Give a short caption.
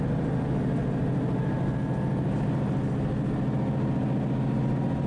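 Mercedes-Benz Citaro bus's Daimler OM906hLA six-cylinder diesel running steadily under way, heard from inside the passenger saloon with road noise.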